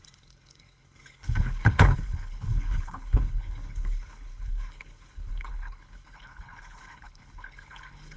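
Water splashing and sloshing in a fire-attack water tank as a suction hose with its metal strainer is plunged in and held under. The loud splashes and knocks start about one and a half seconds in, then settle to lapping water.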